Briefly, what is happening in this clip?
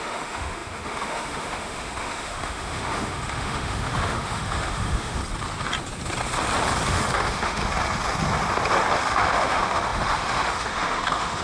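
Skis sliding and carving over groomed snow, with wind rushing on the microphone; the rush grows steadily louder as speed builds, with a few light clicks along the way.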